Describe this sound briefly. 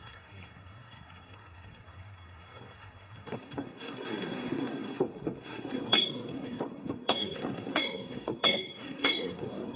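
Blacksmith's hammer striking iron on an anvil.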